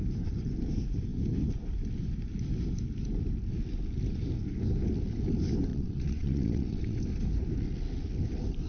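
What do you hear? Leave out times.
Mountain bike rolling fast down dirt singletrack: a steady rumble of wind on the microphone and tyres on the trail, with scattered clicks and rattles from the bike.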